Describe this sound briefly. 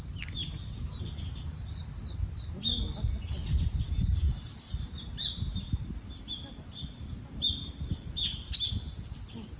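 Small birds chirping on and off, short high calls scattered throughout, over a steady low rumble.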